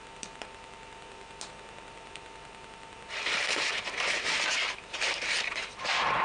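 A few faint clicks, then paper towel rustling and crinkling as it is rubbed over a freshly glued knife blade, with a sharper crackle a little after five and a half seconds in. The towel is wiping off epoxy squeezed out from the handle joint.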